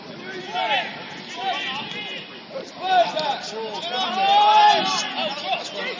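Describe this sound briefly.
Men's voices calling and shouting across a football pitch during play, overlapping and without clear words.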